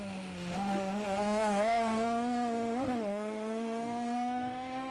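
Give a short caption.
Hillclimb competition cars accelerating hard up a mountain road. Each engine revs up and drops back at every gear change.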